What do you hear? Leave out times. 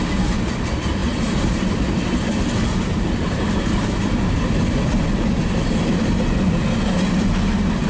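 Freight cars of a manifest train rolling steadily past, a continuous rumble with the wheels clicking irregularly over the rail joints.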